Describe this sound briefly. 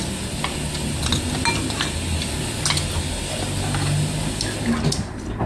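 Metal spoon clinking lightly against a ceramic bowl a few times, at scattered moments, while scooping up a steamed silkworm pupa; one clink rings briefly.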